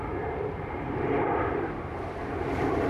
料羅海濱公園, Jinhu Township - At Waterfront Park
At Waterfront Park, At the beach, Sound of the waves
Zoom H2n MS+XY